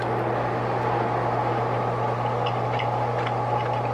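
Steady low hum with an even background hiss, and a few faint small clicks over it.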